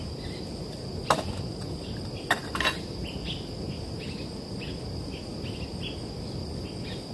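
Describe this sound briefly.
Forest insects droning steadily on one high pitch, with many short chirps scattered through.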